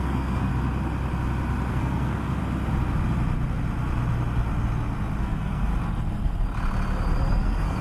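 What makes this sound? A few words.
diesel engine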